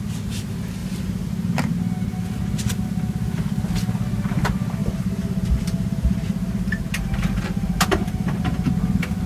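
Steady low hum of room noise, growing a little louder about a second in, with scattered light clicks and taps from someone moving about.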